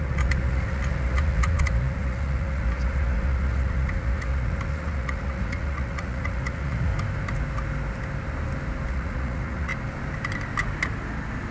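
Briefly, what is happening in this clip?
Scattered metallic clicks of a socket wrench and extension being worked on a bracket nut.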